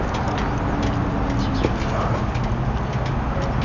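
The V-twin of a 2011 Harley-Davidson Dyna Super Glide Custom idling steadily through Vance & Hines Short Shots exhaust.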